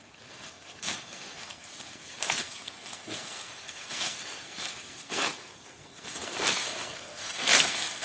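Footsteps crunching through dry leaf litter and grass, with sugarcane leaves rustling as they are brushed aside, a burst about every second. Near the end, dry cane leaves are grabbed by hand and rustle loudest.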